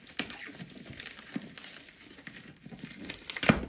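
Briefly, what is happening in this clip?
Bubble wrap and plastic packing tape being peeled and torn off a parcel by hand.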